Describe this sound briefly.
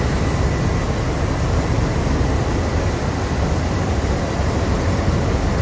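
Steady, loud machinery rumble of a ship's engine room under way, deepest and strongest in the bass, with a faint steady high tone over it.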